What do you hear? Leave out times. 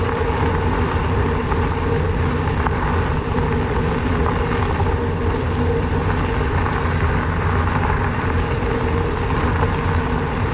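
Steady running noise of a Rawbike electric bike on the move: a constant hum with tyre and ride noise, unchanging throughout.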